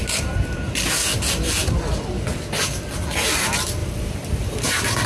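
Several short scraping and rubbing sounds of fish pieces and a hand moving over the plastic-covered cutting table, over a steady low background rumble.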